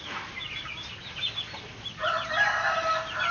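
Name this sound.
rooster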